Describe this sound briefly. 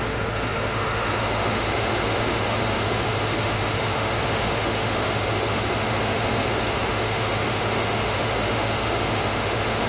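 Carbureted small-block Chevy V8 idling steadily, its idle mixture set rich at about 12.4 air-fuel ratio: idling fat.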